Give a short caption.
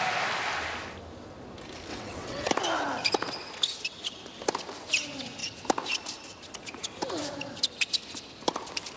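Tennis rally on a hard court.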